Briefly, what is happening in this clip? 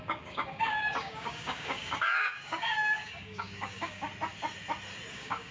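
Chickens clucking: a fast run of short clucks, mixed with several longer pitched calls.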